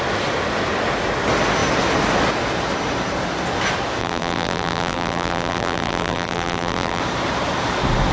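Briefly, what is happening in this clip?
Road traffic noise: a steady wash of passing vehicles, with a low rumble.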